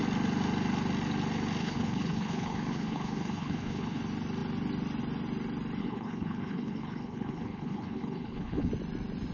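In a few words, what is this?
lawn mower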